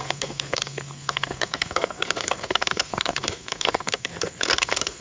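Plastic water bottle crackling and crunching as Cane Corso puppies chew and tug at it: a rapid, irregular run of sharp crackles.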